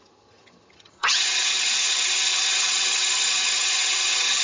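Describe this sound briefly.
Metal lathe running and taking a facing cut with the tool on the spinning work: a steady high-pitched whine with many overtones.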